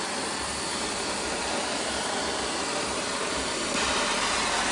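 MAP gas blowtorch burning with a steady rushing hiss as its flame heats a rubber suspension bush, to break the bush's seal so it presses out more easily. A single sharp click about four seconds in.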